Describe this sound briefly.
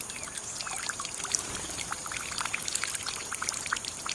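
Water pouring steadily from a spout into a full metal basin, trickling and splashing without a break as the basin overflows.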